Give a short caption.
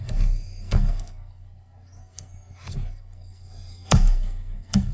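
Typing on a computer keyboard: an uneven run of key clicks with a few short pauses.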